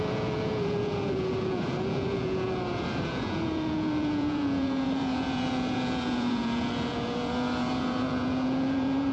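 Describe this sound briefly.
Suzuki GSX-R 750 inline-four engine running hard on track. Its note falls and climbs several times as the throttle is rolled off and opened again through corners, over a steady rush of wind.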